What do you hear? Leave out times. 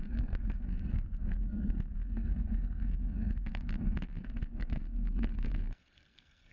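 Bicycle tyres rolling fast over a loose gravel track: a loud steady rumble full of crackling stone clicks, with the ride's vibration and wind carried into the handlebar-mounted camera's microphone.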